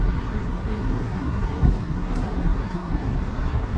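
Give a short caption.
Steady low drone of a large car ferry's engines and machinery heard from inside the ship, with a constant hum and a few faint clicks.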